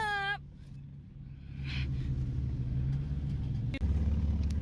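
Off-road vehicle engine running steadily at low revs while it is pulled through deep mud and water. A short shouted exclamation comes at the start. At about four seconds the sound cuts abruptly and a louder, deeper engine drone takes over.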